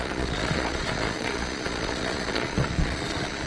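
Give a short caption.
Electric hand mixer running, its two wire beaters creaming butter and powdered sugar in a glass bowl, a steady motor hum with irregular low thuds.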